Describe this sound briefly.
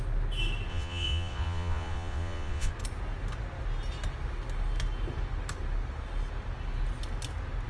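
Small clicks and taps of a pry tool and plastic and metal parts being handled inside an HP Pavilion 15 laptop during disassembly, over a steady low hum.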